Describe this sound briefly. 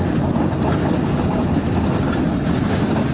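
City bus engine running with tyre and road noise, heard from inside the bus cabin; the low engine hum swells and eases as the bus drives along.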